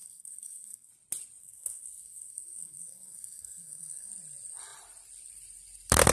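Handling noise from a fidget spinner played with by hand: light clicks about a second in and again near the end, and one loud knock about six seconds in, over a faint steady high-pitched hiss.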